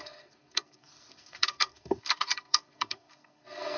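Metallic clicks and rattles at a drill press chuck while it stands still, as the countersink bit is swapped for a drill bit. About three-quarters of the way in, the drill press motor starts and runs with a steady hum.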